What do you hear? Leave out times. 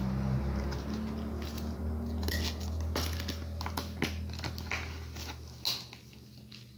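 Irregular small clicks, taps and scrapes of a screwdriver working on a plastic inline lamp-cord switch, over a steady low hum.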